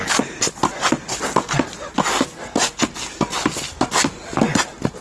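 Shuffling footsteps with quick, irregular taps, several a second.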